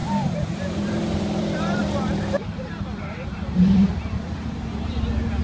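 Cars driving slowly past, a Chevrolet Corvette's V8 running with a steady low exhaust note. There is a short loud blip about three and a half seconds in, and a deeper rumble from a custom hot rod's engine builds near the end.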